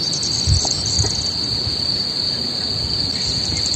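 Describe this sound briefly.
Steady high-pitched trill of crickets in the grass.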